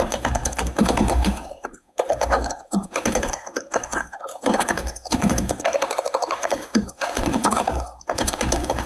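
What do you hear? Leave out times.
Typing on a computer keyboard.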